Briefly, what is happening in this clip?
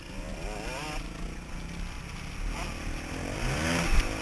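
Motocross bike engine heard from a camera mounted on the bike, revving up and falling back over and over as the rider accelerates, shifts and backs off through the track, with a low rumble of wind on the microphone. Two sharp thumps stand out.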